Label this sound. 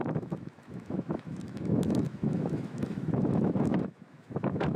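wind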